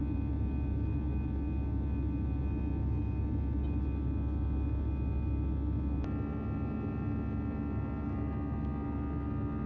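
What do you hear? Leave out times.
Steady in-cabin drone of an Airbus A319-111 in the climb: CFM56 engine hum with several steady tones over a low rumble of airflow.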